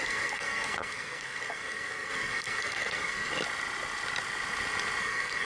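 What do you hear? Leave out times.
Underwater reef ambience heard through a submerged camera: a steady hiss with a high, even hum, scattered with sharp clicks and faint crackles.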